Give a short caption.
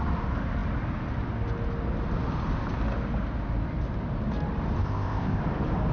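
City street traffic: a continuous noise of cars running past.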